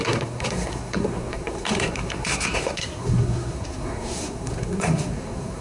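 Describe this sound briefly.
Small magnetic balls clicking against each other as hands press and shape a block of them with a white card.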